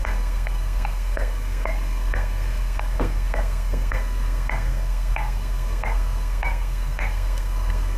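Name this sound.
mouth clicks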